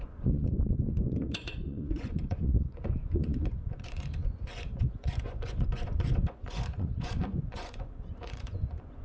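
Hand ratchet clicking in quick, irregular runs as a hose clamp is tightened around a tire carrier bar, starting about one and a half seconds in. Wind rumbles on the microphone throughout.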